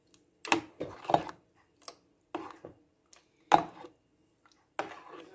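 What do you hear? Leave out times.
Metal slotted spoon stirring thick puréed vegetable soup in a steel pot, with repeated clinks and knocks of the spoon against the pot at uneven intervals.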